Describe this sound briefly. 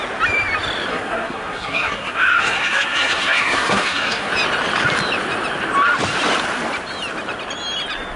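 Seagulls calling, many short arched calls overlapping, over a steady wash of background noise that swells a few times.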